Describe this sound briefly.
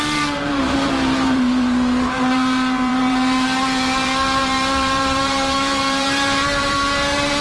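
Engine of a Chevrolet Cruze touring race car running hard at high revs, heard from inside the cockpit.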